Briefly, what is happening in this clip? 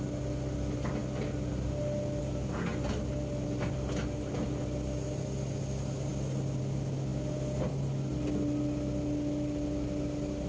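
Sumitomo S265 hydraulic excavator running steadily as it digs, heard from the operator's seat, its engine and hydraulic hum swelling in several stretches as the boom and bucket work. Scattered short knocks and clanks come through over it.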